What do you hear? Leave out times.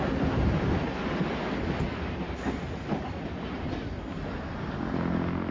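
Class 122 'Bubble Car' single diesel railcar running past at close range.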